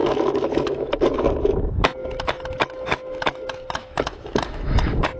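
Paintball guns firing: a rapid, irregular string of sharp pops, several a second.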